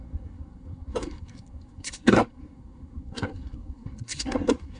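Hand tools clicking and clacking as a red wire ferrule is fitted onto an 18-gauge wire and squeezed in a ferrule crimping tool: several short, sharp clicks spread out, the loudest a little over two seconds in.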